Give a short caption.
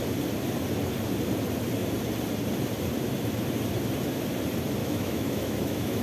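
Steady rushing of a small cascade pouring into a river pool, mixed with falling rain.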